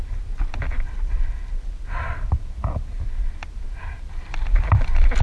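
Wind buffeting a helmet-mounted camera as a low rumble, with the rider's heavy breaths three or four times and rattling knocks from the dirt bike jolting over a rocky trail, the knocks growing louder near the end.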